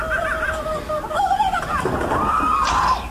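High-pitched vocal squeals, held and wavering, with a sharper cry about three seconds in.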